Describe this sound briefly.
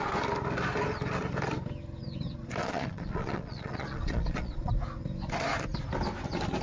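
Freshwater snails being handled: shells clicking and scraping against each other and the plastic as they are picked out of a bucket of water into a basin, with water sloshing and a few sharper clacks, over a steady low hum.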